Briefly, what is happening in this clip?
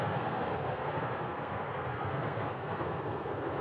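Airbus A350-900's Rolls-Royce Trent XWB turbofans spooling up to take-off thrust.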